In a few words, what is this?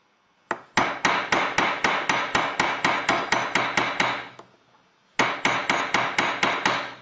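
hammer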